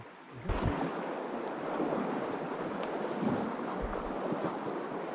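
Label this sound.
river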